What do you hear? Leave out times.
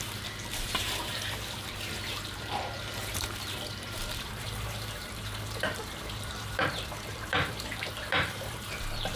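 Kitchen work: a steady wash of running water, like a tap into a sink, with scattered sharp knocks and clinks of utensils.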